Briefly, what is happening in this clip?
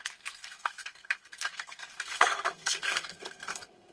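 Cardboard toy boxes being opened and their thin clear plastic trays handled: irregular crinkling, rustling and light plastic clicks.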